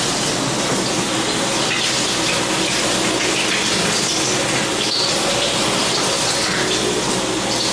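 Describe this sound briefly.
Shower spray running steadily against a glass shower door, with a couple of brief sharper spatters.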